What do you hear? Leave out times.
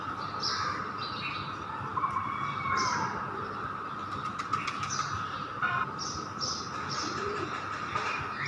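Several birds chirping and calling.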